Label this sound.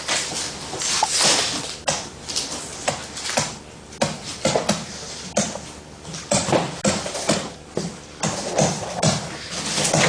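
pen writing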